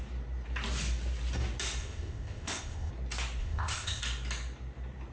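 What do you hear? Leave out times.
Allen key turning a small screw into a flat-pack bookcase panel by hand.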